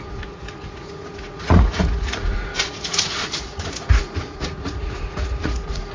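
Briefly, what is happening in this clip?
Caramel-coated popcorn being spread out on a parchment-lined sheet pan: irregular light clicks and rustling scrapes.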